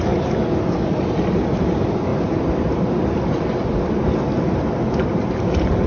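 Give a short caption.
Steady wind rumble on the microphone over river water lapping against rocks.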